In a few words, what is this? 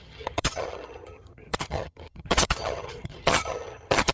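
pistol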